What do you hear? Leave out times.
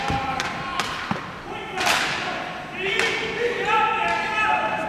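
Indoor ball hockey play on a gym floor: repeated sharp clacks of sticks hitting the ball and the floor, echoing in the hall, with players' voices calling out at times.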